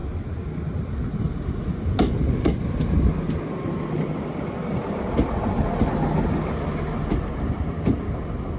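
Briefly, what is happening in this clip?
Two coupled Chiltern Railways Class 168 diesel multiple units running along the platform.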